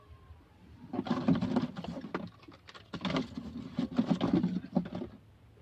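Rubbing and handling noise from wiping a car's plastic dashboard by hand, in two spells of a second or two each, with a faint pause between them.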